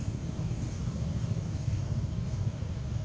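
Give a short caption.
Steady outdoor background rumble, like distant road traffic.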